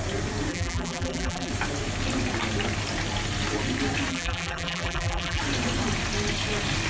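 Beef sizzling in hot palm oil with sliced onions in a frying pan, a steady hiss, with a few light knocks of a wooden spatula as it is stirred.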